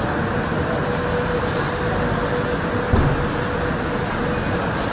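Steady machinery noise of a car assembly hall, with a thin steady tone running through it, and a single thump about three seconds in.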